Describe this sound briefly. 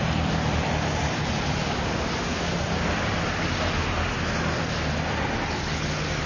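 Road traffic passing on a rain-wet road: engines running and a steady hiss of tyres.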